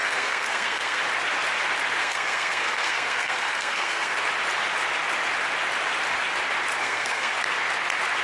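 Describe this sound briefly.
Large audience applauding, a dense, steady clapping that slowly thins.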